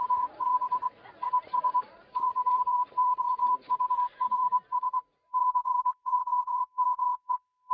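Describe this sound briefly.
Morse code sent as beeps of a single steady tone, in short and long pulses, spelling out the message 'If you can understand this.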